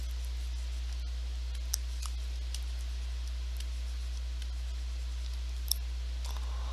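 Steady low electrical hum, with two faint clicks, one about one and a half seconds in and one about five and a half seconds in.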